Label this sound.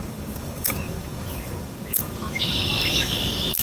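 scissors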